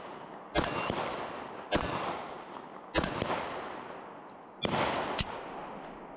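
Four 9mm shots from a Glock 43X MOS subcompact pistol, fired at a slow, steady pace about a second or so apart, each trailing off in an echo. Most shots are followed a moment later by a lighter, sharp crack.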